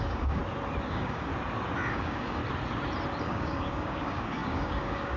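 Outdoor ambience of birds calling, with scattered short high chirps and a harsher call about halfway through, over a steady hiss. Two low bumps, about half a second in and near the end.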